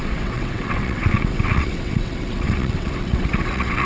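Wind buffeting the microphone over small waves slapping against the hull of a small open boat, an uneven low rumble.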